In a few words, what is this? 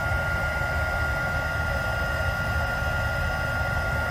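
heat gun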